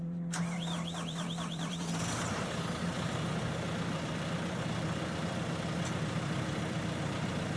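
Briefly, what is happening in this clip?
Diesel engine of a 2020 John Deere 6120E tractor running.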